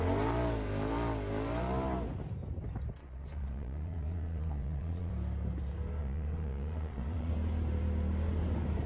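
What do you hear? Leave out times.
Off-road ATV or side-by-side engine running under way, heard from on board.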